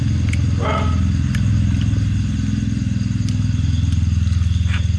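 A small engine running steadily with a fast, even putter, dying away near the end. A few faint clicks sound over it.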